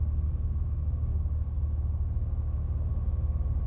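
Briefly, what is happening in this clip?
Tecnam P2002JF's Rotax 912 four-cylinder engine and propeller running steadily at low power while taxiing, heard inside the cockpit as a steady low drone with a faint steady higher tone above it.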